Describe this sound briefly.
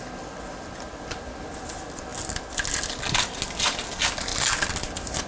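Foil wrapper of a trading-card pack being torn open and cards handled: a few faint isolated crinkles.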